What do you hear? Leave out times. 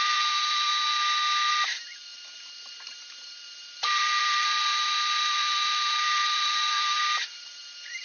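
A metal lathe runs with a steady whine while turning and knurling an aluminium part, in several stretches that start and stop abruptly.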